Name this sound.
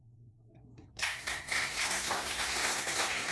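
applause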